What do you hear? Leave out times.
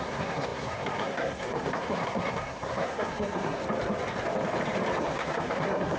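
1909 Robert Bell steam traction engine running: a steady hiss of steam over a dense, rapid clatter from the working engine.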